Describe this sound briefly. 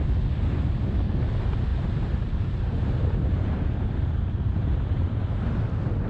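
Wind buffeting a GoPro action camera's microphone on a fast ski descent, with the hiss of skis running over groomed snow.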